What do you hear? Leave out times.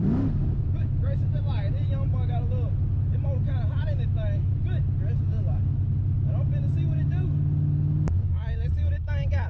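Box Chevy's engine heard from inside the cabin while driving.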